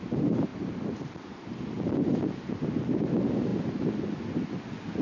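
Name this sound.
wind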